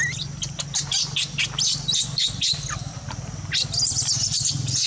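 A bird chirping in quick, high-pitched notes, a run of them from about a second in and another near the end, over a steady low hum.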